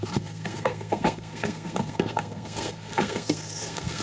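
Plastic bubble wrap rustling and crinkling as it is handled and pulled aside in a cardboard box, with irregular sharp crackles, the loudest about a second in.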